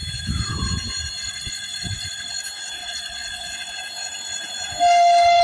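ChS6 electric locomotive's horn sounding one short, steady blast of under a second as the train approaches.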